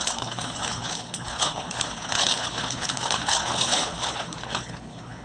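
Crinkling and crackling of snack packaging being handled, a dense run of small irregular crackles that dies down about four and a half seconds in.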